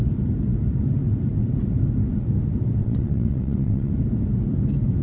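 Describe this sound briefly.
Steady low rumble of engine and airflow noise inside the cabin of an Airbus A330-343 airliner in flight.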